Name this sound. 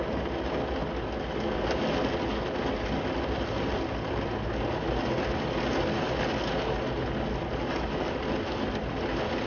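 rain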